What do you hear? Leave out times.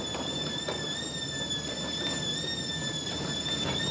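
Steam saddle-tank locomotive and its wagons rolling slowly over curved track, the wheels squealing with a high, wavering tone throughout, over a low rumble and scattered clanks.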